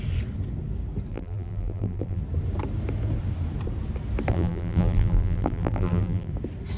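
Car rolling down a steep hill: a steady low rumble of road and wind noise, with scattered light ticks and knocks.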